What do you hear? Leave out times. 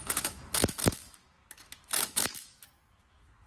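Cordless impact spinning a lug nut onto a wheel stud.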